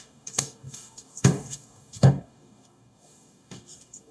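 Tarot cards being handled on a table: light clicks and taps of the cards, with two louder knocks about three quarters of a second apart near the middle.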